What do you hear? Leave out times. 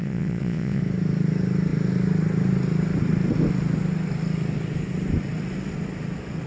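Road traffic.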